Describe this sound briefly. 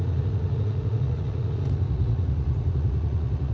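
Kenworth W900 semi truck's diesel engine droning steadily, heard from inside the cab while driving.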